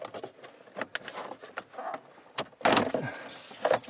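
Plastic dashboard trim, the AC control bezel of a Toyota Corolla, being yanked out of the dash: a run of clicks and knocks, with a louder crack about three seconds in as the panel pops free of its clips.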